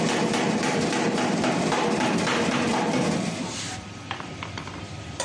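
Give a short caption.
Power drill working on a steel gate near the floor.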